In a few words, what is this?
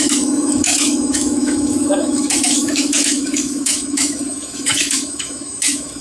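chain hoist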